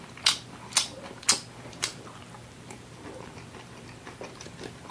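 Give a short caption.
Close-up, quiet chewing and biting of battered sweet-and-sour fried pork, with scattered sharp crunchy clicks at irregular intervals.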